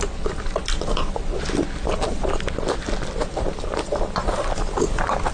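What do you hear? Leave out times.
Close-miked chewing and biting of jjajang rice mixed with chopped Cheongyang chili peppers, with a wooden spoon clicking and scraping against the bowl.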